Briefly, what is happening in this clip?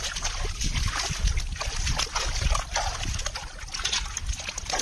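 Shallow muddy water splashing and sloshing as hands grope through it, in irregular splashes throughout.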